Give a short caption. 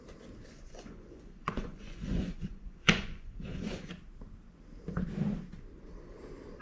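A clear plastic straight edge handled and pressed against a painting on paper: irregular soft knocks, taps and rubbing.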